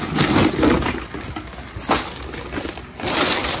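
A woven plastic sack rustling and crinkling as it is pulled open by hand, with small parts shifting and clattering in a plastic tub and one sharp click about two seconds in.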